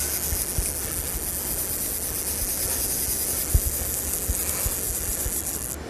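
Fly reel's drag buzzing steadily as a hooked fish pulls line off, then stopping and starting in short bursts near the end. Scattered low thumps underneath.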